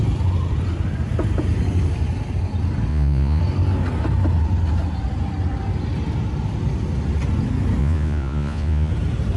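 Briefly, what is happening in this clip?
Street ambience: a steady low traffic rumble with faint, indistinct voices.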